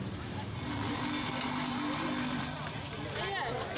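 A motor vehicle passing on the street, its engine hum and road noise swelling to a peak about halfway through and then fading.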